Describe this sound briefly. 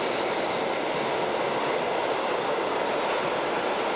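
Freight train of container and swap-body wagons rolling past at speed: a steady rumble of wheels on rails with a clickety-clack.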